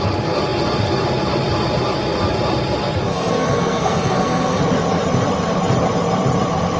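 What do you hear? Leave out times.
Metal lathe turning a metal gear blank while its cutting tool faces and bores it: a steady metallic cutting and scraping over the machine's running noise.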